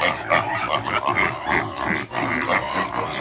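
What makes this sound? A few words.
pig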